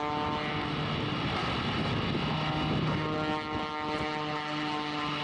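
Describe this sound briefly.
Aerobatic propeller plane's piston engine droning in a steady pitched note as it flies low.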